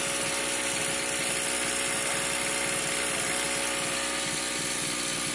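Storm Cat portable generator's 2 hp two-stroke engine running at a steady speed.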